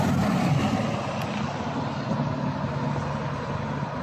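A steady low rumble like a running motor, a little louder in the first second and then even.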